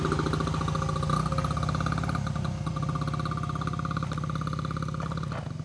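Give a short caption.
Child's mini dirt bike engine running.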